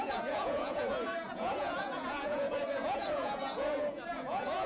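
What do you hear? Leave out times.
A man and a woman praying aloud at the same time, their voices overlapping without a pause.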